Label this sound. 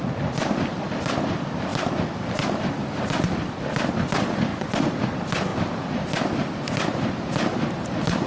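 fireworks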